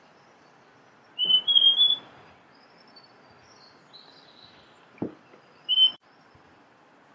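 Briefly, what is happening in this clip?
Male large niltava (Niltava grandis) singing.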